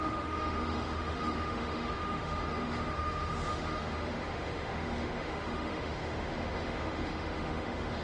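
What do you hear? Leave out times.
KiHa 20 diesel railcar pulling away into the distance: a steady low engine drone.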